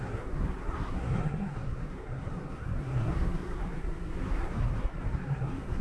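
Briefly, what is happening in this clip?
TVS Ronin 225's single-cylinder engine running steadily while riding, with road and wind noise.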